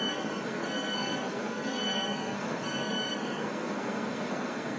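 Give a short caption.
Thameslink Class 700 electric multiple unit: five evenly spaced door-closing warning beeps.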